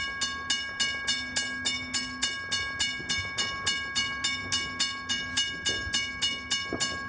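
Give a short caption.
Railroad crossing bell ringing in rapid, evenly spaced strikes.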